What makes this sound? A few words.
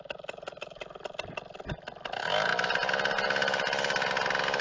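engine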